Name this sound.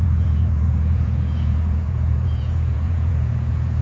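engine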